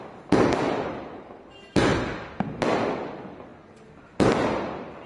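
Aerial fireworks bursting overhead: three loud bangs about two seconds apart, with a smaller one between the second and third, each dying away slowly.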